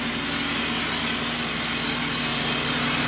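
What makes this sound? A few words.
board edger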